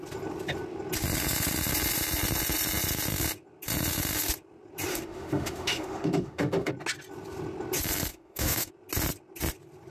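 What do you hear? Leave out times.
MIG welder seam welding steel chassis sections.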